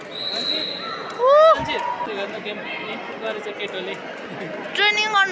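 Taekwondo sparring in a large hall: a loud shout about one and a half seconds in, followed at once by a sharp thud of a kick landing, with more loud shouting near the end. A steady high-pitched beep sounds briefly before the shout.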